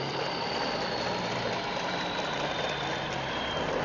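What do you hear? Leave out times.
Heavy truck engine sound running, its low pitch stepping up and down, over a steady rumbling noise.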